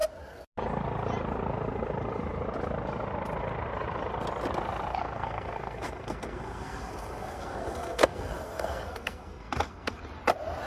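Skateboard wheels rolling on a concrete bowl, a steady rumble, with a few sharp clacks of the board and trucks hitting the coping in the last few seconds.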